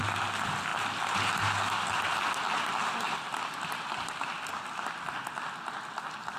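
Audience applauding, loudest one to two seconds in and then slowly fading.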